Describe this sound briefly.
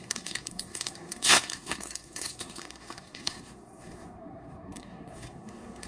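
A trading-card booster pack's foil wrapper crinkling and being torn open.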